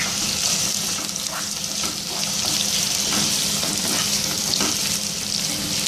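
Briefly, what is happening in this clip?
Sliced onions sizzling steadily as they fry in hot coconut oil in a non-stick kadai, with scattered light knocks and scrapes of a plastic ladle stirring them.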